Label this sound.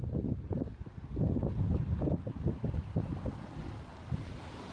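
car engine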